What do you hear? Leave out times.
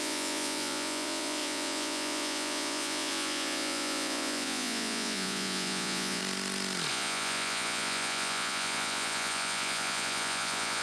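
OS FS-48 Surpass four-stroke model glow engine turning a propeller on a test stand, an engine whose bearings are bad.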